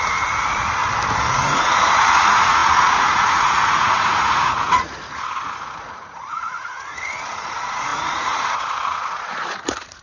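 3D-printed RC car's motor and drivetrain whining as it speeds over asphalt, the pitch rising again as it accelerates about six and a half seconds in. A sharp knock near the end as the car tips onto its side.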